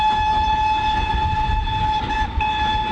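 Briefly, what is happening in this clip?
GWR Castle Class 4-6-0 steam locomotive 5029 Nunney Castle departing hard, its exhaust beating as it pulls away.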